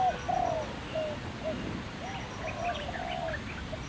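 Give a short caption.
A dove cooing over and over in short runs of two or three notes, with other birds chirping.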